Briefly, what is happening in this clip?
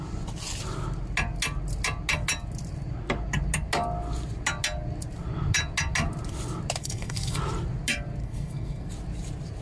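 Irregular metallic clinks and taps as a brake pad retaining spring clip is worked onto a VW Passat B6 disc brake caliper and the caliper is tapped with a small hammer.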